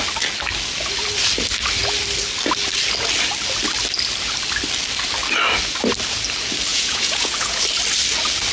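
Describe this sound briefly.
Water in a pool gently lapping and trickling, with small irregular splashes.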